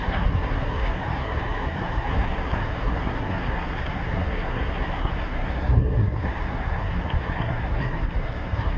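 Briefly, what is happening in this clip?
Wind buffeting a bike-mounted action camera's microphone while cycling along a path, with a steady low rumble that swells and eases.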